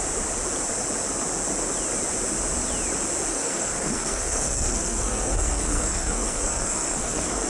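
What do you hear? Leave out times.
Shallow river water running over a stony bed, a steady rush that slowly grows louder.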